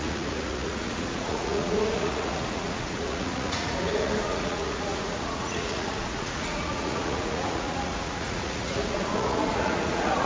Soundscapes > Indoors
Bathhouse interior 1
Interior ambiance of the Hot Springs Bathhouse in Hot Springs, AR, USA. Voices can be heard but are unintelligible. Field recording. An Olympus LS-11 linear PCM recorder was used to record this 16-bit field audio recording.
ambiance, bathhouse, bathing, echo, field, flowing, interior, recording, water